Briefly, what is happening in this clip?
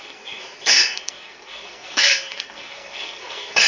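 Toy remote-control stunt car knocking on a hard tiled floor as it drives, flips and tumbles: about eight sharp plastic knocks at irregular intervals. Faint steady tones run underneath.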